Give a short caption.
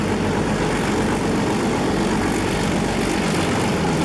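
A diesel locomotive working hard.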